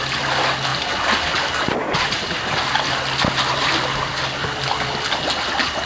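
Swimming-pool water splashing and sloshing steadily as a baby is moved through it, with a couple of short knocks.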